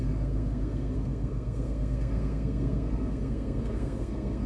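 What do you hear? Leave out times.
Truck engine running as the truck drives slowly along a road, a steady low rumble that swells and eases with the throttle.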